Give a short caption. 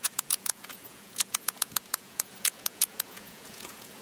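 Pressure flaking of a flint arrowhead with a metal-tipped pressure flaker: a long series of sharp, irregular clicks as small flakes snap off the edge.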